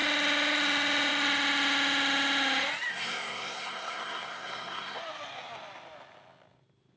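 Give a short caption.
Corded electric drill with a hole saw boring into a wooden strip, a steady high whine under load.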